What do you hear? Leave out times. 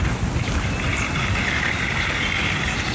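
Steady outdoor background noise: a low rumble with faint hiss and no distinct event.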